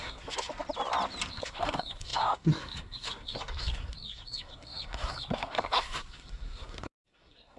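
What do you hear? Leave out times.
Hens clucking and giving short calls around a feed tray, mixed with scattered clicks and knocks of the plastic tray being handled and pecked.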